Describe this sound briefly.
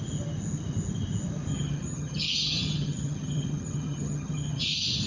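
Savanna nightjar calling.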